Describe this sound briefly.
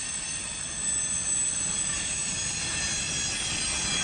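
Covered hopper cars of a Norfolk Southern grain train rolling past, a steady rumble of wheels on rail. Over it runs a high-pitched wheel squeal that wavers and drifts in pitch.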